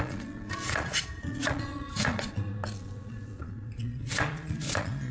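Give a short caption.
Chef's knife slicing an onion on a wooden cutting board.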